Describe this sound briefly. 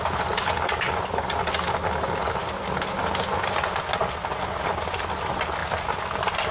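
Wood fire in a fireplace crackling, with frequent irregular sharp pops over a steady hiss.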